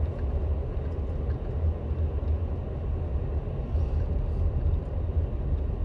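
Car driving slowly, heard from inside the car: a steady low rumble of engine and tyre noise with no distinct events.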